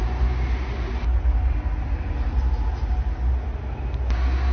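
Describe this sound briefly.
Loud, low outdoor rumble of city street noise, like passing traffic.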